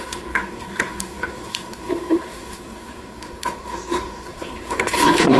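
Socket ratchet clicking in short irregular runs as a tight 14 mm alternator mounting bolt is worked loose, followed by a louder metallic clatter of tool and parts near the end.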